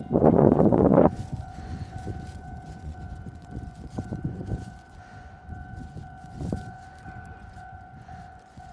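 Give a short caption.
Japanese railway level-crossing warning alarm ringing steadily in two pitched tones, signalling an approaching train.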